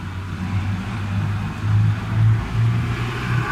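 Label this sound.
engine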